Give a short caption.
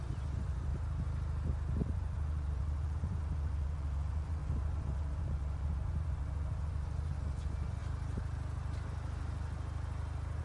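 1993 Mazda RX-7's rotary engine idling steadily, a low even drone.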